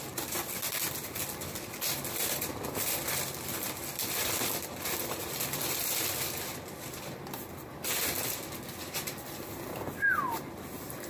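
Clear plastic wrap being peeled and crumpled off a new laptop: irregular crinkling and rustling with light handling knocks. About ten seconds in there is one short squeak that falls in pitch.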